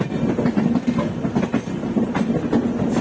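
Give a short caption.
Shatabdi Express passenger train running on the track: steady, dense running noise of wheels on rails heard from on board.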